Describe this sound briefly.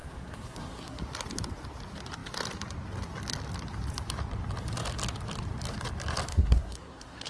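A plastic bag crinkling and rustling as it is handled, over a low wind rumble on the microphone.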